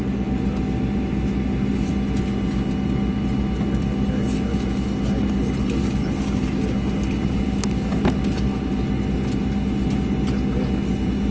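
Steady low mechanical drone heard inside a vehicle cabin, with a strong even hum and a few thin steady whining tones over it. A single sharp click comes about eight seconds in.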